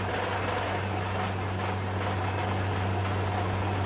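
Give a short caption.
Truck-mounted borewell drilling rig running under load: a steady low engine and compressor drone with a fast, continuous rattling hammer from the drill working in the hole.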